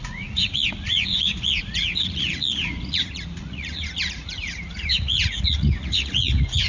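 Purple martins calling around their gourd colony: many quick, overlapping chirps and arching notes, continuous and busy, with some low rumbling near the end.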